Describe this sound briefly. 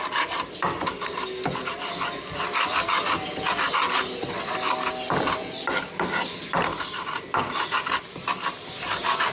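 Stone pestle grinding chili paste in a clay mortar (Indonesian ulekan and cobek): fast, irregular scraping and rubbing strokes of stone against clay, one after another.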